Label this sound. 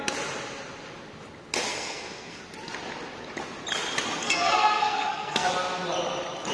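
badminton racket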